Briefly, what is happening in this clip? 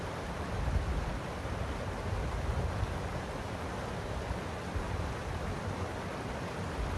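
Steady rushing of a small waterfall and white-water cascade in a rocky stream.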